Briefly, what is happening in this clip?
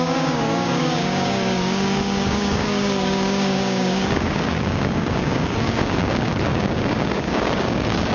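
DJI Phantom 2 quadcopter's motors and propellers buzzing under heavy wind noise on the onboard microphone.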